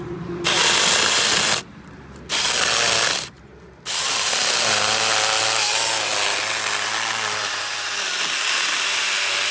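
Saker 20-volt cordless mini chainsaw cutting into a stump at ground level: two short bursts of about a second each, then one continuous cut of about eight seconds. The motor's whine wavers in pitch under load.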